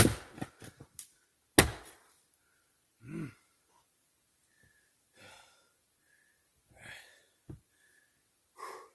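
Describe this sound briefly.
Fiskars X25 splitting axe striking eucalyptus hardwood.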